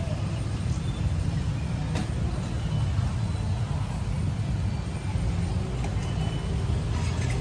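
Steady low outdoor rumble, like traffic or wind, with a few faint clicks.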